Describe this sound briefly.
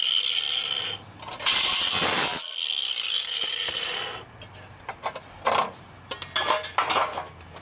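Ryobi angle grinder with a cutoff disc cutting through a sheet-metal exhaust heat shield: a loud, steady grinding hiss.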